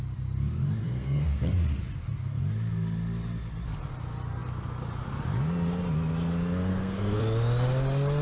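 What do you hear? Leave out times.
Motorcycle engine accelerating hard through the gears: the note climbs.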